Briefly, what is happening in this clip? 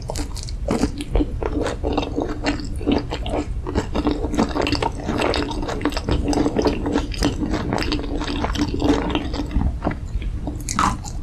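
Close-miked chewing of sauce-covered loaded french fries.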